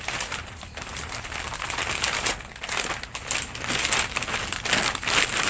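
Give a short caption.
Packaging material crinkling as it is handled, in stretches with short pauses between them.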